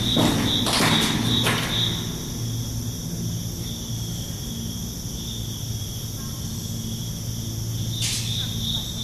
Tunnel, Ballwin, Missouri, USA - Koridorius
Recording from within a low 90 year old tunnel that passes under train tracks. A cricket marks time like the ticking of a clock. Biophonic and anthrophonic sounds captured internal and external to the corridor. Internal: cricket, footsteps. External: birds, katydids, airplane, voices.
Missouri, United States of America, 27 September 2020